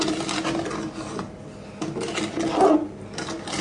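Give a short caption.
Wooden spoon stirring and scraping a thick cake batter round a metal saucepan, in repeated strokes with short pauses between them.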